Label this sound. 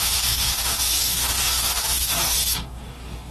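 airbrush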